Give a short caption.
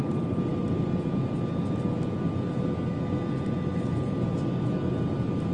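Cabin noise inside an Airbus A320 on final approach: a steady rush of airflow and jet engine noise, with a few constant tones above it.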